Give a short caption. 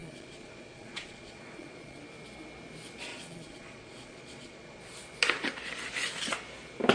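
Paper cupcake liners and a disposable aluminium foil pan being handled on a kitchen counter: a few soft clicks.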